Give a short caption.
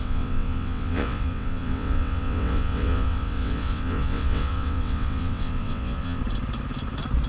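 Several dirt bike engines idling together at a standstill, a steady running hum.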